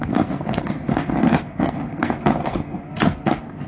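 Hard plastic toy animal figures clicking and clacking against each other as they are sorted through and picked up by hand, in irregular sharp taps.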